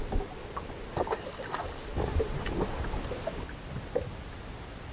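Light, irregular knocks and clicks from gear and movement in an aluminium fishing boat, over a low rumble.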